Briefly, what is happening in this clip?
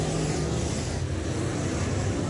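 Dirt late model race cars' crate V8 engines running hard on the track: a steady, loud engine drone, with pitch sweeps as cars go by.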